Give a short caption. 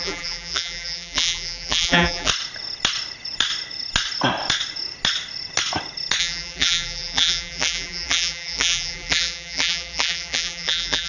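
Tent pegs being hammered into the ground.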